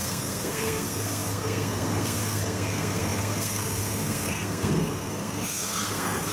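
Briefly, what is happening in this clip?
Flatbed cutting plotter running: a steady machine hiss and hum, with a higher whir that starts and stops in short spells as the cutting head travels and cuts the sheet.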